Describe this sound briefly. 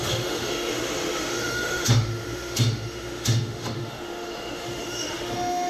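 Hydraulic forging press running with a steady pump hum and whine while it squeezes hot steel.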